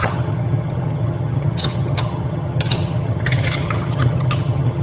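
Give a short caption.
Small plastic containers and packaging handled and opened by hand, giving scattered clicks, taps and rustles, over a steady low hum.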